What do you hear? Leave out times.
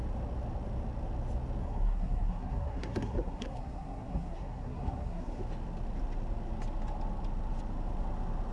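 Car engine running at low revs, heard inside the cabin as a steady low rumble.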